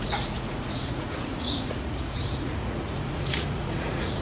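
A bird chirping a short, high note over and over at an even pace, about three every two seconds, with a single click about three and a half seconds in.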